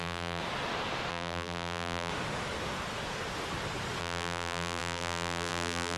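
Ocean surf breaking and churning against rocks in a cove below a sea cliff: a steady wash of noise.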